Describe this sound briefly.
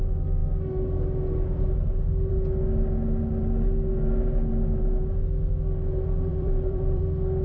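Cat 289D3 compact track loader running under load, heard from inside the closed cab: steady diesel engine rumble with a constant hydraulic whine.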